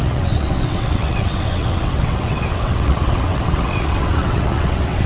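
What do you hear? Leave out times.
Outdoor ambience: a steady low rumble under a steady high insect drone.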